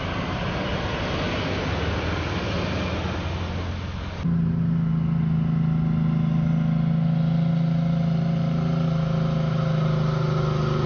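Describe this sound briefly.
Diesel engines of a bus and heavy trucks pulling through a tight curve.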